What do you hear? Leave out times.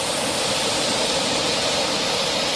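Military jet engines running on an airfield: a loud, steady jet rush.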